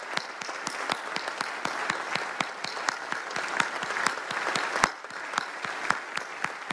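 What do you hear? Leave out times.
A large standing audience applauding steadily, many hands clapping at once in a dense, unbroken crackle.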